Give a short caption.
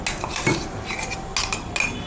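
Metal spoon scraping and clinking inside a stainless steel mixer-grinder jar, scooping out coarse ground spice paste, in irregular short scrapes and clicks.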